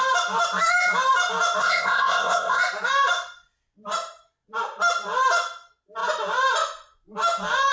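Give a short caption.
RNT Dirty Bird short-reed goose call blown in fast runs of honks and clucks, imitating geese in the field.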